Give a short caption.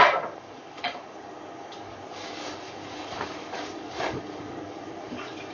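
A few sharp clinks and knocks of hard objects.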